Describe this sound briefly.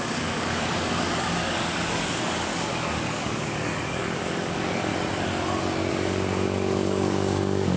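A road vehicle's engine passing close by.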